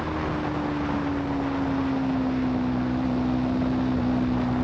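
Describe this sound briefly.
Aprilia Tuono V4 motorcycle's V4 engine running hard under way.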